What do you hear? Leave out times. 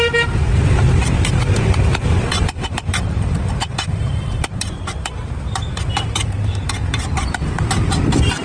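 Metal spatula clicking and scraping on a flat metal griddle, with rapid irregular clicks, as samosa chaat is chopped and mixed.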